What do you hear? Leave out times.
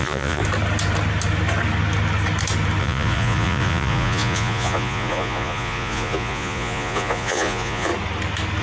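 Scattered plastic clicks, taps and knocks as the vacuum cleaner's plastic housing and internal wiring are handled, over a steady low hum.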